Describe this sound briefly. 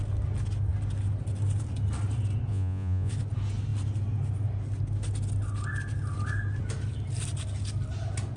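Crushed ice crunching and shifting under the fingers as leaves are pressed into it.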